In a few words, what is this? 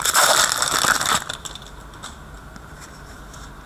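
card pack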